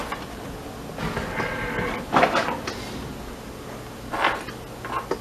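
Objects being handled: a few scattered clicks and knocks, with a brief squeaky scrape about a second in and a sharper knock just after, like a drawer or container being opened and rummaged through.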